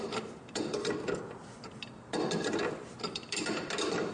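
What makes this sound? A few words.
impact wrench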